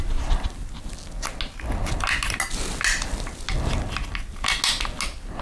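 Irregular crinkling and crackling of a small plastic ketchup packet being torn and squeezed out by hand.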